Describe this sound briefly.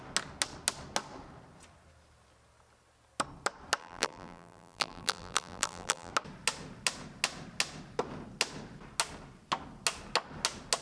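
Hammer driving nails into milled wooden siding boards.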